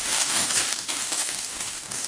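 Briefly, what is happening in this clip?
Clear plastic packaging bag crinkling and rustling as it is handled around a makeup brush case.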